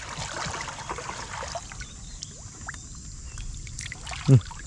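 Shallow water splashing and trickling as hands scoop goldfish out of it, busiest in the first couple of seconds and then quieter. A short voice sound about four and a half seconds in.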